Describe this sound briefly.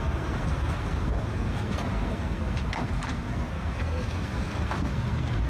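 Street ambience: a steady low traffic rumble with wind buffeting the phone's microphone, and a few short clicks scattered through.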